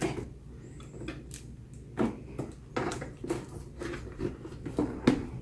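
A knife scraping and cutting at the tape seal of a small cardboard box, with irregular scratches, clicks and taps as the box is handled; the seal is hard to get open.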